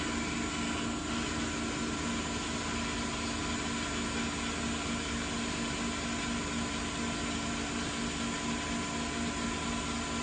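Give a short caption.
Mark 1848 hydraulic surface grinder running under power, its table traversing back and forth: a steady machine hum with a regular low pulsing.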